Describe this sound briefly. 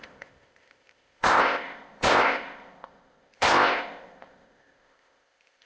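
A few light clicks as a Glock 17A Gen 4 9mm pistol is readied.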